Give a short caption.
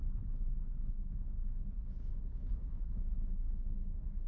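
Road vehicle engine running with a steady low rumble.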